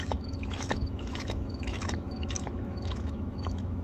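Irregular scrapes and clicks of handling noise over a steady low hum. A faint high chirp repeats about every two-thirds of a second.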